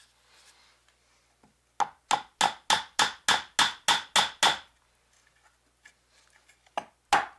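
A quick run of sharp taps, about ten in under three seconds, then three more near the end. The glued wooden dowel exhaust pipe is being driven into the wooden toy bulldozer's body.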